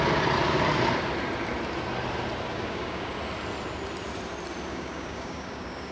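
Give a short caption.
Class 37 and Class 20 diesel locomotives with English Electric engines working under power, a steady drone that builds.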